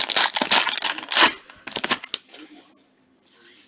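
A trading-card pack wrapper is torn open and crinkled by gloved hands. It is a dense burst of ripping and crinkling, loudest about one and a half seconds in. Fainter rustling follows and dies away.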